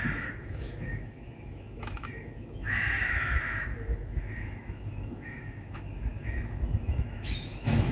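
A crow cawing repeatedly, with the loudest calls at the start, about two and a half seconds in and near the end, and fainter caws between.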